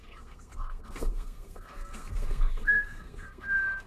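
Light clicking of a computer keyboard and mouse, with a dull low knock or two against the desk. A few faint, short whistled notes come in near the end.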